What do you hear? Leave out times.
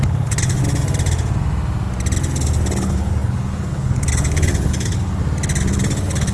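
Outdoor ambience of calling insects.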